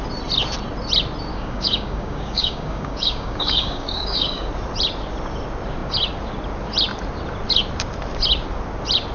Nothe Gdns, Weymouth, Dorset, UK - Nothe Gdns